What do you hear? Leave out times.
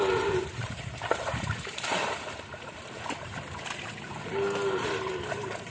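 A cast net loaded with fish being hauled out of shallow pond water, with splashing and dripping.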